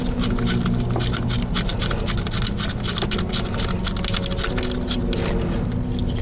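Small irregular clicks and scratching as a 10 mm bolt is turned in by hand on the evap purge valve's mount, fingers working against plastic and metal, with a faint steady low hum underneath.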